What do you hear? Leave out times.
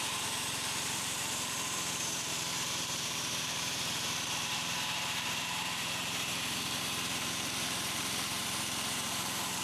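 Mobile Dimension Saw portable sawmill running steadily, its engine under load while the circular blade cuts through a very large log.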